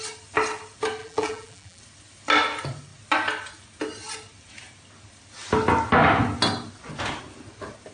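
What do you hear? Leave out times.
Chopped shallots and spring onions sizzling lightly in olive oil in a frying pan, with a run of sharp taps and scrapes of a knife and utensil against the pan as they are pushed in and stirred. They are being sweated, softened without browning.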